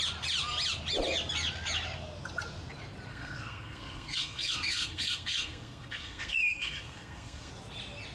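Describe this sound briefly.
Parakeets squawking in bouts of fast, harsh repeated calls.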